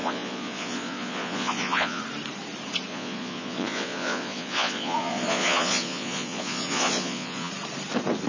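Scattered light clicks and knocks from hands working a wire-mesh pigeon cage and its netting, several coming close together near the end, over a faint high steady whine.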